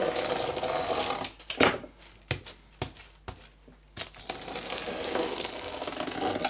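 Aluminium adhesive tape being cut with a blade along the edge of an MDF board, the trimmed foil tearing and crinkling as it comes away. There are two long scratchy stretches, one at the start and one from about halfway, with a sharp click about one and a half seconds in.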